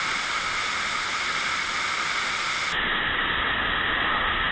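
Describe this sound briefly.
Steady rush of falling water in the canyon, an even noise with no breaks.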